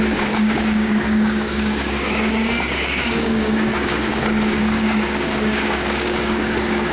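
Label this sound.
concrete pump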